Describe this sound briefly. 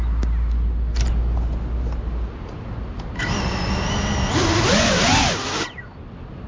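Cinelog35 cinewhoop FPV drone's motors and propellers whining in two bursts.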